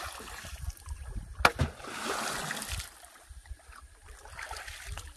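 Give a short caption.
Water splashing and sloshing beside a small fishing boat on a lake, where a cast net has just gone out for tilapia.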